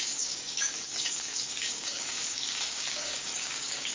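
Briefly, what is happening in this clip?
Sliced onion and green chillies sizzling steadily in hot oil in an aluminium wok, with a spatula stirring and clicking against the metal.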